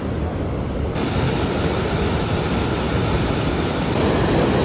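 Steady rushing of water pouring over a dam. It grows a little louder about a second in and again near the end.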